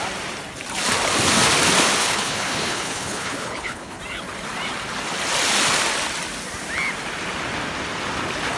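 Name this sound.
ocean surf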